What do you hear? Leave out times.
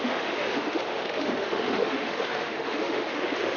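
Fast river current rushing and churning around a wading angler's legs: a steady, close rush of moving water.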